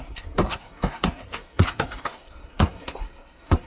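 Football being juggled in freestyle lower tricks: an irregular run of sharp taps of the ball against the shoes, a dozen or so in a few seconds, a couple of them louder.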